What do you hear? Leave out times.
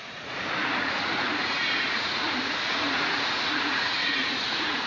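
Regional passenger train passing at speed.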